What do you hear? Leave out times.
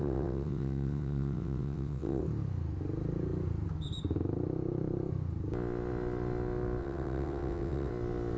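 Suzuki GSX-S150's single-cylinder engine running through an aftermarket SARP exhaust while riding, a loud exhaust note.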